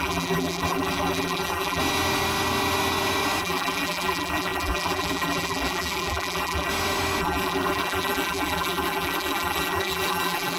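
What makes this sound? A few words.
charcoal lighter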